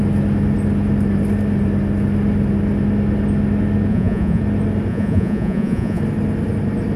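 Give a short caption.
Scania Omnicity city bus heard from inside the passenger cabin, its engine and drivetrain running under way with a steady hum and road noise.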